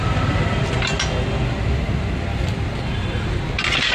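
Metallic clanks of a steel car wheel and tyre being handled against a manual steel tyre-changing stand: two quick clinks about a second in and a louder cluster of clanks near the end, over a steady low rumble.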